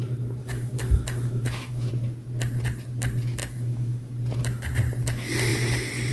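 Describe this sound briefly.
Typing on a smartphone's on-screen keyboard: a stream of quick, irregular taps, one per keystroke.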